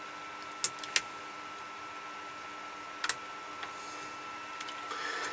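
Small sharp clicks of metal tweezers and plastic parts as a tight-fitting piece is worked loose inside a Sony Bloggie camcorder. There are three quick clicks about half a second in, two more about three seconds in, then faint handling noise as the part comes away.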